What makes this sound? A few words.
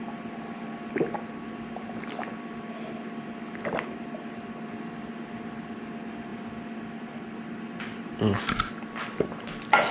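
swallowing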